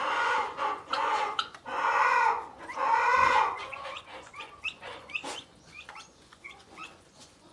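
Four-week-old Bronze turkey poults and fowl calling: four loud, drawn-out calls in the first half, then scattered short, high, rising peeps.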